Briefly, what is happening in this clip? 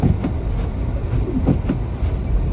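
Road noise inside a car driving over deep, rutted snow: a steady low rumble with frequent irregular thumps and knocks as the tyres and suspension ride over the packed snow.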